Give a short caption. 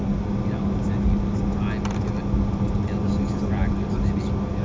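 Steady cabin noise inside an Embraer E-170 regional jet: engine and airflow rumble with a constant low hum, heard from a window seat. Faint conversation from nearby passengers runs underneath.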